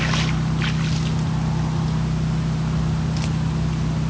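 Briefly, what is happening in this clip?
A steady low engine drone, even and unbroken.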